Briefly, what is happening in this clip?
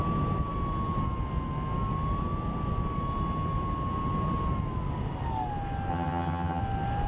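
The electric motor and propeller of an E-flite Apprentice S 15e RC plane whine in flight over heavy wind rush on a camera strapped under the fuselage.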